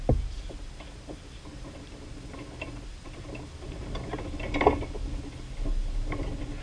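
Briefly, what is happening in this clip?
Tennis balls being struck with rackets and bouncing on a hard court: sparse short knocks and ticks.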